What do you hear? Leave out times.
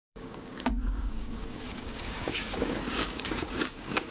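Freezer frost crunching as it is bitten and chewed, a dense crackle of many small clicks.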